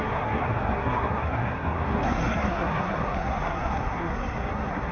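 Steady outdoor city street noise: an even low rumble of road traffic with no distinct events.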